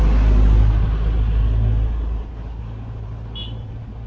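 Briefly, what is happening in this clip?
Road traffic heard from a helmet camera on a moving e-bike.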